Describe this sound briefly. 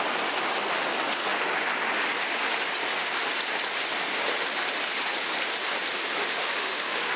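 Heavy hail and rain pelting the deck, roofs and yard in a dense, steady clatter and hiss.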